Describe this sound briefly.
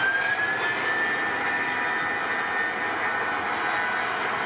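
Airbus A320-200 jet engines on the takeoff roll.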